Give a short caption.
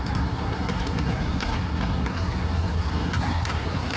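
Inline roller hockey in play: sharp clacks of sticks, puck and boards, with players' shouts and calls, over a steady low hum.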